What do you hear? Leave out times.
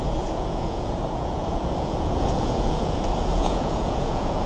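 Steady city road-traffic rumble from the freeway and the street.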